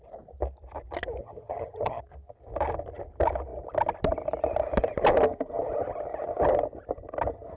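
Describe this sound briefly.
Muffled underwater noise picked up through the housing of a camera mounted on a speargun, with uneven rushing water movement and scattered knocks and clicks from the gun being handled.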